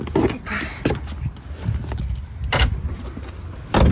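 Rustling and small clicks of handling in the back of a car, then a car door shut with one loud thump about four seconds in.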